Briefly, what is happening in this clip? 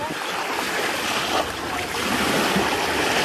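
Busy beach ambience: small waves washing on the shore and wind buffeting the microphone, with the voices of bathers mixed in.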